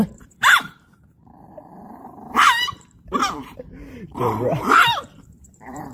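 Dogs growling and barking in about five short bursts with gaps between them.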